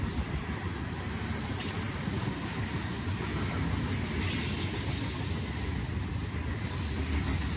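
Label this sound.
freight train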